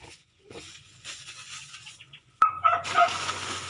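Plastic shopping bag crinkling and rustling as groceries are handled, starting suddenly with a click about two and a half seconds in and louder than the faint rustle before it.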